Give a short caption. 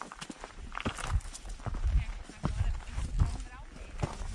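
Footsteps on a dry dirt trail through brush, with irregular crunches and crackles of twigs and dry leaves.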